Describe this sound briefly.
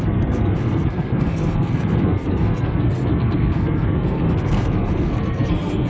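Steady low drone of a Kia Bongo 3 truck heard from inside the cab while driving: engine and tyre noise, with the engine pulling on a slight uphill grade.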